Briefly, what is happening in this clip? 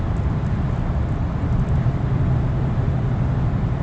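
Scania truck's diesel engine running at a steady cruise, a constant low hum under even tyre and road noise, heard from inside the cab.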